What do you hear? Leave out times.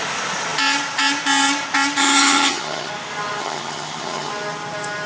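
Air horns of big-rig trucks passing in a convoy, sounded over and over.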